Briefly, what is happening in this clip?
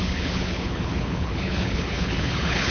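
HO-scale Auto World 4 Gear slot cars running laps on a plastic track, their small electric motors and gears making a steady whir over a low hum. The whir swells each time a car passes close by, several times over.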